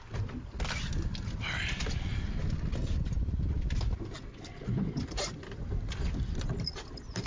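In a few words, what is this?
wind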